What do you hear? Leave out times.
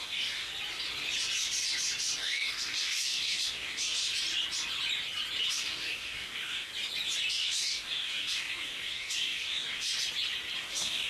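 Young budgerigar chattering and warbling without pause: a stream of soft chirps, short rising whistles and sharp clicks.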